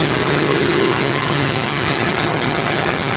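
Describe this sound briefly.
Street traffic noise: small motorcycle engines running and moving past at low speed, with a steady engine hum.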